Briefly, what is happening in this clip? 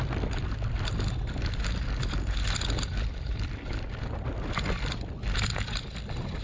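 Mountain bike riding fast down rocky forest singletrack, heard from a handlebar-mounted GoPro: heavy wind rumble on the microphone with frequent clatters and knocks as the knobbly tyres and bike go over rocks and roots.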